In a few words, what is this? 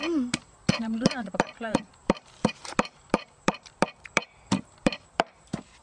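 mortar and pestle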